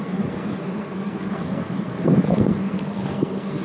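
Boat engine idling with a steady low hum, and wind buffeting the microphone; a few brief louder sounds come about two and a half seconds in.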